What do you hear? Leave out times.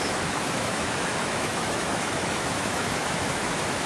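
Juvankoski waterfall and rapids: white water rushing steadily over rock close to the microphone, with no let-up.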